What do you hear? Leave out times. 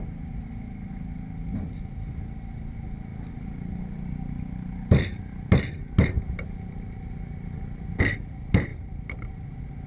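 Knife and shellfish shells clicking and knocking against a wooden cutting board on a steel table.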